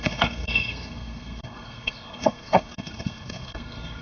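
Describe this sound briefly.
A kitchen knife slicing and chopping an onion on a wooden cutting board: a handful of irregular, sharp knocks of the blade striking the board.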